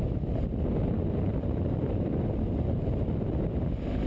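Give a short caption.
Motorcycle cruising at a steady speed on an open road, its engine drone mixed with heavy wind rumble on the bike-mounted microphone.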